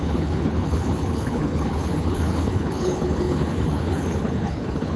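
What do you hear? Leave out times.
Electric commuter trains running on the tracks: a continuous rumble of wheels on rail, with some wheel squeal and clickety-clack.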